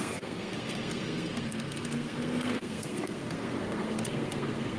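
A steady low rumble like passing road traffic, with a few light metallic clicks of a socket ratchet turning a bolt on a plastic body panel.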